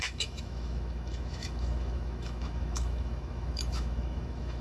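A person eating crunchy fried tortillas with ground meat: a short falling 'mmm' hum at the start, then chewing with a few sharp clicks from a metal fork, over a steady low background hum.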